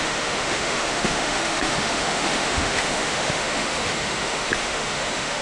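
Steady rushing hiss of forest-trail ambience while walking, with two light sharp ticks from steps on the dry, leaf-littered path.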